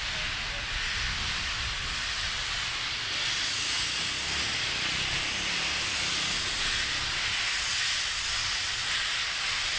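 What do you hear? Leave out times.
Steam hissing steadily from the DR class 52 steam locomotive 52 8154-8, escaping around its cylinders, with no exhaust beats.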